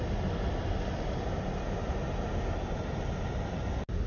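Car driving on a paved road, heard from inside the cabin: a steady rumble of road and engine noise.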